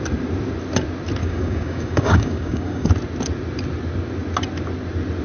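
A few sharp, separate clicks and small knocks of a prying tool and hands working at the plastic trunk-release lever housing, over a steady low hum.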